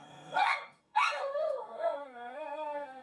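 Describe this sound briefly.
Cairn terrier barking.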